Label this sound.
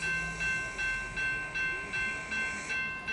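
crossing bell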